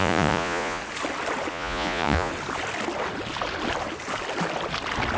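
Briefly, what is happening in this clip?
A person swimming in a river: water splashing and sloshing close to the microphone with each arm stroke.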